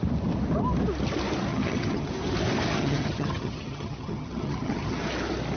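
Rushing, splashing water around a plastic sit-on-top kayak, with wind rumbling on the microphone.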